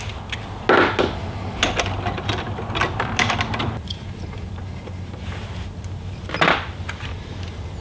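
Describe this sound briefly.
Irregular small clicks and taps of hands handling wires and small plastic connectors at a battery module, over a low steady hum.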